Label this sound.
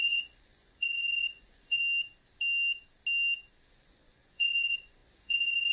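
buzzer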